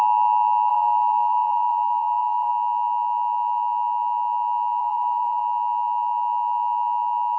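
Emergency Alert System attention signal: two steady tones sounded together (853 and 960 Hz), loud and held unchanged for about eight seconds, then cut off abruptly. It is the warning tone that announces an Emergency Action Notification is about to be read.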